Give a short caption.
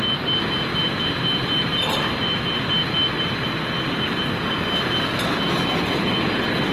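Forklift at work lifting an oil drum: a steady mechanical running noise under a repeating high warning beep.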